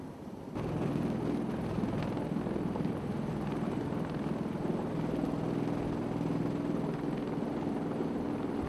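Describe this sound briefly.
V-22 Osprey tilt-rotor running: a steady drone of engines and rotors with several humming tones.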